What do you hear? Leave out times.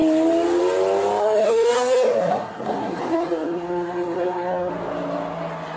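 Lamborghini Aventador's V12 with a Capristo exhaust accelerating hard.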